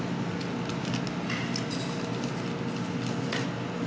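Steady low hum of room noise in a kitchen, with a few faint, short clicks and taps; one sharper click near the end.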